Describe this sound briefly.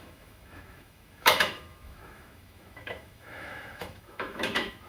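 Scattered metal clunks and scrapes as a pry bar levers the lower end of a 2006 Ford Explorer's new front strut into line with its mounting bolt hole.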